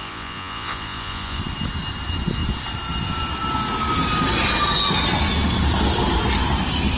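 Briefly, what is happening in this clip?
Alstom Citadis low-floor electric tram approaching and passing close by.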